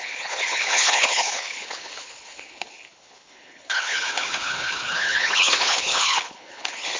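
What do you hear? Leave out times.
SKYRC SR5 radio-controlled motorcycle driving, its electric motor whining and rising sharply in pitch as it speeds up, over a steady rush of tyre and drivetrain noise.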